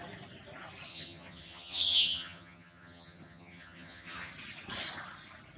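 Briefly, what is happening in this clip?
Forest birds calling.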